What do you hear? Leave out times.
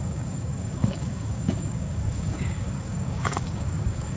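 Outdoor ambience: a steady high-pitched insect trill over a low background hum, with a few faint ticks and rustles.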